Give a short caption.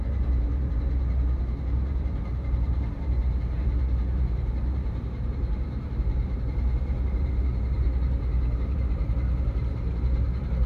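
A small tanker ship's diesel machinery running steadily: a loud, even low drone with a thin steady whine above it.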